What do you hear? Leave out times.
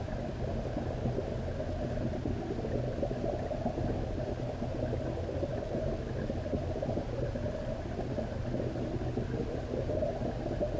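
Steady, muffled underwater rumble and churn of pond water, heard through the camera's waterproof housing, with a few faint ticks.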